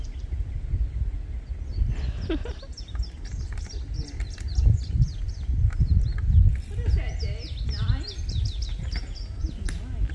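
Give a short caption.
Wind buffeting the microphone in gusts, with a songbird singing quick trilled phrases of repeated high notes several times.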